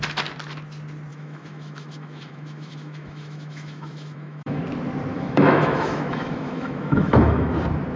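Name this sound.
mallet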